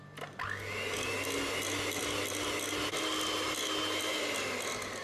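Electric hand mixer: a couple of clicks, then the motor starts about half a second in and runs steadily at speed, beaters creaming butter and powdered sugar in a glass bowl, and winds down near the end.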